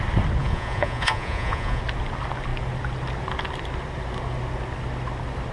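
Low steady wind rumble on the microphone, with two sharp clicks a little over half a second in from the angler handling his baitcasting reel.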